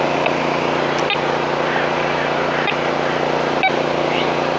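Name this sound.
metal detector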